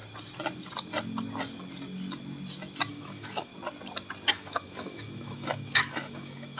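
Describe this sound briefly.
Close-miked chewing and crunching as a person eats rice, fish and crisp kerupuk crackers by hand. Sharp crunches are scattered throughout.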